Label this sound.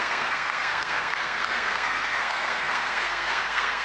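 applause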